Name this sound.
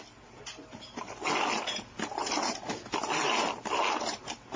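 food chopper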